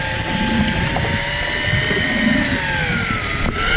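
Tanacom 1000 electric deep-drop reel motor whining steadily as it winds in a heavy fish from deep water. Its pitch sags slightly in the second half as the load pulls on it.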